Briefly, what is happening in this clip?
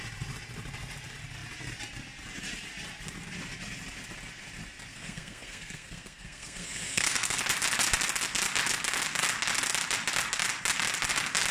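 Ground fountain firework hissing and crackling as it sprays sparks.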